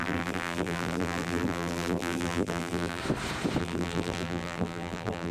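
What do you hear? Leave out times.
Strong gusty storm wind buffeting the camera's microphone.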